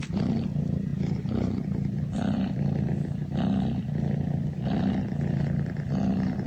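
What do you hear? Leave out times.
Domestic cat purring while being stroked: a continuous low purr that swells and eases in a steady rhythm.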